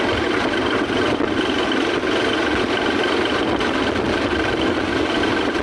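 Steady engine and road noise heard from inside a moving vehicle, with a faint steady whine over the rumble.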